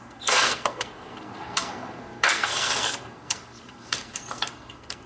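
Cordless impact wrench hammering in two short bursts, one about half a second in and a longer one near the middle, as it loosens a rear axle bolt on a lawn tractor transaxle. After the bursts come a few light metallic clinks as the bolt is handled.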